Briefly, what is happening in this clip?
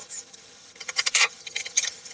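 Scattered sharp taps, clicks and light scrapes of a small blade on wood as excess epoxy putty is scraped off a repaired wooden drawer-frame piece, over a faint steady hum.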